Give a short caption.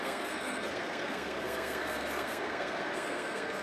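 Model trains running on a layout's track: a steady rumble of wheels and motors with a faint whine.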